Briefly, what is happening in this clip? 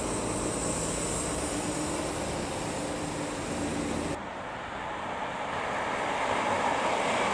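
City street traffic: buses and cars driving past, with steady engine hum and road noise.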